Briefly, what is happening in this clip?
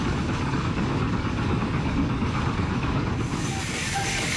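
Hunslet 0-6-0 saddle-tank steam locomotive on the move, heard from the footplate: a steady rumble of wheels and running gear on the rails, with steam hiss.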